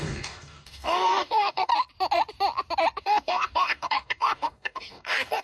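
Baby laughing hard: a quick run of high-pitched giggles, about four a second, ending in a longer squeal.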